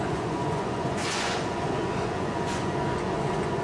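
Steady background noise of a restaurant dining room: an even low rumble with a faint hum, and a short burst of hiss just over a second in.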